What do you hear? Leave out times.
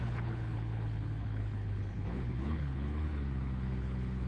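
Arctic Cat 1100 Turbo snowmobile's turbocharged three-cylinder four-stroke engine running under way on the trail.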